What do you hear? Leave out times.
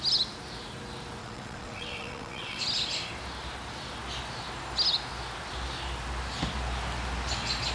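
Small birds chirping in short, scattered calls over a low, steady rumble.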